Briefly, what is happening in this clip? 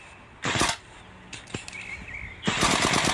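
Gunfire from an AK-pattern rifle.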